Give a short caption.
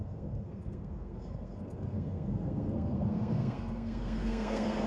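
A car passes along the street.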